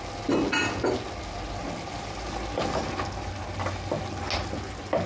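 Wooden spoon stirring lamb and onions frying in a pot, over a steady low sizzle, with a few sharp knocks of the spoon against the pot, the loudest just under a second in.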